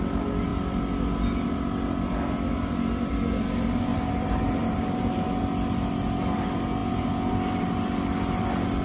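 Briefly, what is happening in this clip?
An engine running steadily at a constant speed.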